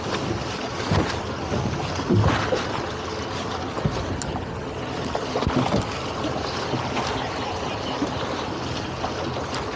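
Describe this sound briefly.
Wind buffeting the microphone over water lapping at a boat's hull.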